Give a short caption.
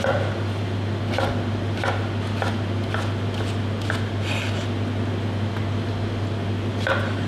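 Chef's knife cutting cucumber on a plastic cutting board: uneven single taps of the blade meeting the board, about ten in all. A steady low hum runs underneath.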